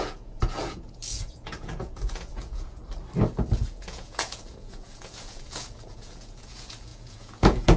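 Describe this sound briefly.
A sealed trading-card box being opened by hand: a box cutter slitting its plastic wrap, crinkling plastic, and the cardboard box tapped and shifted on a table.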